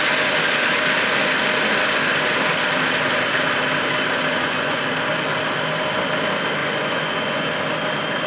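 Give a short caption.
Kenwood food processor motor running at full speed, its blade grinding roasted peanuts into a thick paste; it starts suddenly and runs steadily with a faint high whine.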